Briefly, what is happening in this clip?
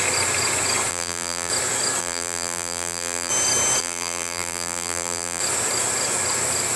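Crickets and other insects chirping in a steady, evenly pulsed rhythm over a high insect drone.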